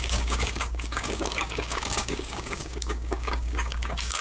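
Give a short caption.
A person eating: chewing and crunching bites, with many small clicks and smacks.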